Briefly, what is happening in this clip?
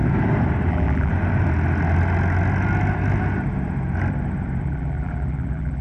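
A tractor's diesel engine running steadily under load.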